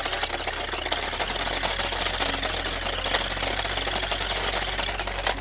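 A Thunder Tumbler remote-control stunt car's small electric motors and gears whirring steadily as it drives and tumbles over concrete.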